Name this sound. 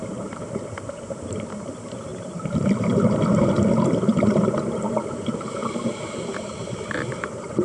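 scuba regulator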